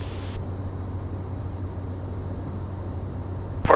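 Steady low drone of a Cessna 208 Caravan's single PT6A turboprop engine and propeller at climb power, heard in the cockpit with a strong low hum. A hiss drops away about half a second in, and a sharp click comes just before the end as a radio transmission opens.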